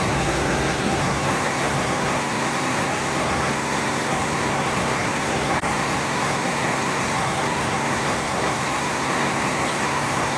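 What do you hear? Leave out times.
Manure water rushing steadily out of a large pump-truck discharge pipe, mixed with the steady running of the truck's engine-driven pump.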